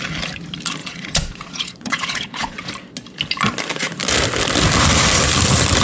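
A wooden spoon stirring a creamy liquid in a stainless steel pot, with wet sloshing and small clicks. About two-thirds of the way in, dry egg noodles are poured from a bag into the pot, a loud dense rustling rush that lasts about three seconds.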